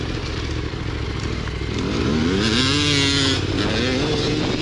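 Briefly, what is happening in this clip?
Motorcycle engine running under way, its pitch rising and falling as the throttle is opened and closed.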